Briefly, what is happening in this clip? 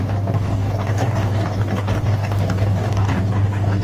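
Meat grinder running steadily with a constant low motor hum, crunching bar soap through its perforated plate into crumbs.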